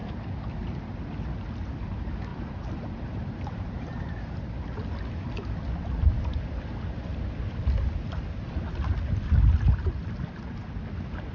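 Wind buffeting the microphone as a low rumble over a steady outdoor hiss, with a sharp gust about six seconds in and stronger gusts near the end.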